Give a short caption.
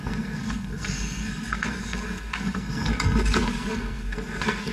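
Ice hockey scramble at the goal mouth heard from a camera fixed on the net: skates scraping the ice and sticks and puck clacking against pads and net, over a constant low rink rumble.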